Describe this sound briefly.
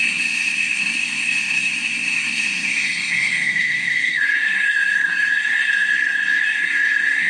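Simulated F/A-18 jet engine sound from a model's soundboard speakers: a loud turbine whine over a rushing hiss, changing with the throttle.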